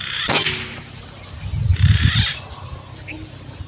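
A single shot from a Predator Tactical CNC PCP air rifle: one sharp crack about half a second in.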